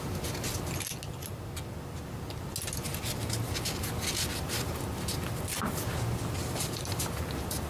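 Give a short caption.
Close handling noise of small parts: scattered light clicks and taps of metal, with the rustle of a paper shop towel being wrapped around a brass rod and pushed into a PL259 coax connector. A few clicks stand out sharper than the rest.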